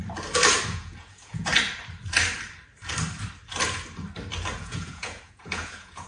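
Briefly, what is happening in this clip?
A leopard chewing and gnawing on a chunk of raw meat.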